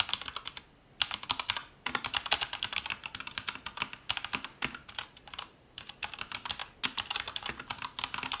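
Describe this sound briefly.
Typing on a Royal Kludge RK84 mechanical keyboard with RK Red linear switches.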